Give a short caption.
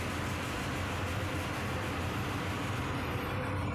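Veneer mesh-belt continuous dryer running: a loud, steady machine rush with a low hum, from its hot-air circulation fans and belt drive.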